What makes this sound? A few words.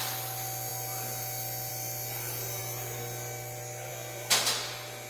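hum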